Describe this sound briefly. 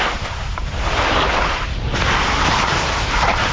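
Wind buffeting the action camera's microphone in a steady low rumble while skiing downhill.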